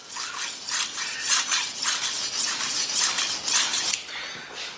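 Steel kitchen-knife blade scraping back and forth over an oiled sharpening stone in quick, even strokes, about four or five a second, easing off near the end. The edge bevel is being honed at a set angle on the stone's flat face.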